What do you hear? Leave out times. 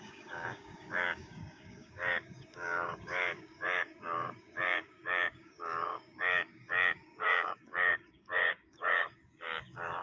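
Male Indian bullfrogs calling in a monsoon breeding chorus from a rain-filled pond.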